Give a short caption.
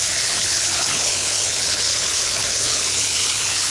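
Aerosol spray can hissing steadily as a mist is sprayed onto the wood pieces.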